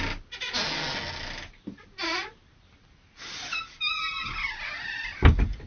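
Motorhome bathroom door squeaking on dry hinges as it swings, in wavering creaks that rise and fall in pitch: the hinges need oil. Near the end the door shuts with a thump.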